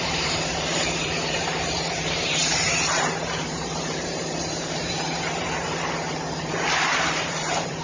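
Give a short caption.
Single-side tarpaulin welding machine running with a steady hum and hiss.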